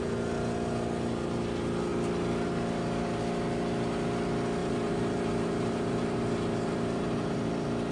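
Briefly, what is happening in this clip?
Twin-fan Carrier Gemini heat pump outdoor unit running: compressor and condenser fans give a steady mechanical hum made of several steady tones, growing slightly louder.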